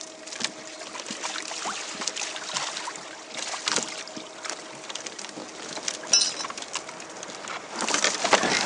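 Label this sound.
water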